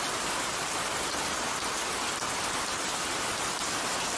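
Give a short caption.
Gentle, steady rain, with scattered sharp ticks of single drops landing.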